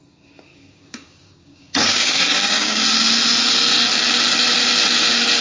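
Prestige mixer grinder running for about four seconds, grinding garlic and ginger in its small steel jar, starting and cutting off abruptly. A few light clicks of the jar and lid being fitted come before it starts.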